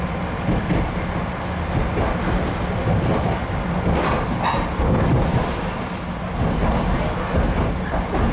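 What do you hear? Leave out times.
RA2 diesel railbus running along the line, heard from inside the passenger car: a steady rumble with a constant low hum.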